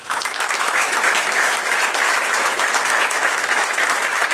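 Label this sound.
applause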